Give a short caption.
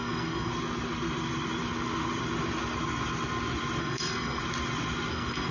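Stand mixer motor running steadily with its beater in a steel bowl of batter.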